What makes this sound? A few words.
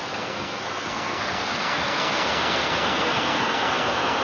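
ocean waves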